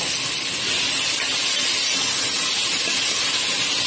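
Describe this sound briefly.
Sliced onions and green chillies sizzling in hot oil in a metal pot as they are stirred with a spoon.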